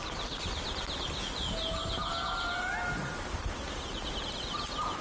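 Rainforest ambience with bird calls: a rapid trill of short, rising high chirps from about a half to two and a half seconds in, over long, steady whistled notes that rise at their ends.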